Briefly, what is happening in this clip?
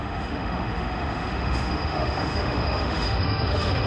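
Train led by a DB class 139 electric locomotive approaching along the track, its low rumble growing steadily louder.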